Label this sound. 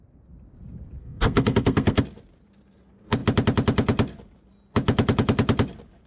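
machine gun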